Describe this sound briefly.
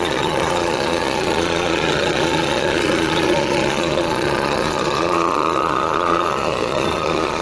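Small petrol engine of a portable rail-cutting machine clamped on a rail, running steadily.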